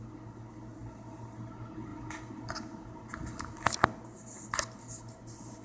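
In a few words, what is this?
room tone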